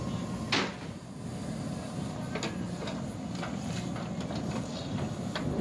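JCB backhoe loader's diesel engine running steadily under load while the backhoe arm and bucket work soil. A sharp clank sounds about a second in, and a few lighter knocks follow.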